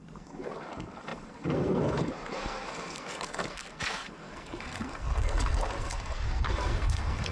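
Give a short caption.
Kayak being paddled on calm water: paddle strokes splashing, with a number of sharp clicks.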